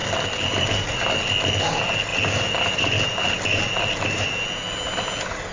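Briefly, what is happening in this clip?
Electric hand mixer running steadily with a high whine, its beaters churning powdered sugar and oil in a plastic bowl until the mix turns crumbly.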